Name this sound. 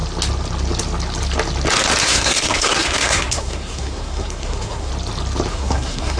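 stirring sauce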